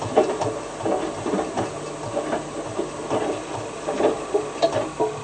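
Hotpoint HF8B593 front-loading washing machine tumbling a small load of wet cottons: the laundry slaps and splashes in the water in irregular bursts as the drum turns, dying down near the end, over a faint steady machine hum.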